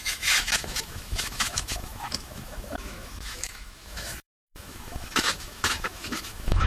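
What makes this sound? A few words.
artificial flowers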